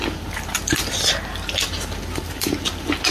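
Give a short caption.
A person chewing and crunching food close to the microphone, with many small irregular mouth clicks and smacks.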